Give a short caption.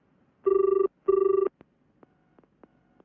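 Telephone ringing in the British double-ring pattern.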